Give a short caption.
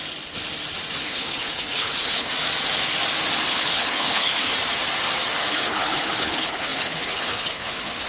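John Deere tractor pulling a disc mower through a hay crop: engine running under a high whine from the spinning mower discs.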